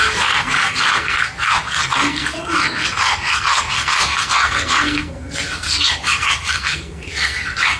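Small wet fish rubbed by hand against a rough stone slab in quick repeated scraping strokes, several a second, with brief pauses. The rubbing strips off the fish's silvery scale covering to clean them.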